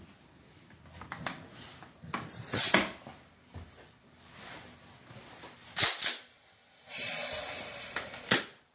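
Tokyo Marui M870 gas airsoft shotgun being handled, its action giving a series of sharp clacks. A hiss of gas lasting about a second comes around six and a half seconds in.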